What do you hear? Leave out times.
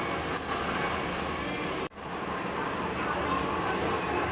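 Steady roar of the burner under a large aluminium pot of mutton being fried.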